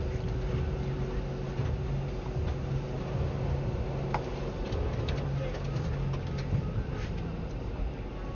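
Steady low hum of a large room, with faint, indistinct voices and a few soft clicks.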